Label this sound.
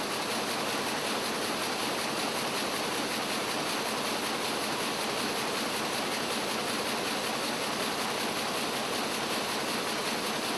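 noise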